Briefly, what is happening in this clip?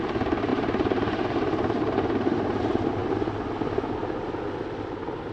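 Swiss Air Force Super Puma helicopter in display flight: a fast main-rotor chop over the sound of its twin Turbomeca Makila turboshaft engines.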